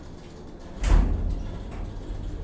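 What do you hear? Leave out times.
Low steady rumble inside a Schindler 2400 hydraulic elevator car with its doors shut.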